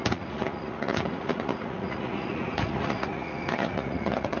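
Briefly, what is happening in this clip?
Fireworks display heard from a distance: a dense, unbroken run of bangs and crackles.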